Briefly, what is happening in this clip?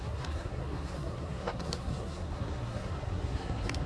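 A fillet knife cutting along a redfish's bones, heard as light scrapes and short clicks over a steady low rumble.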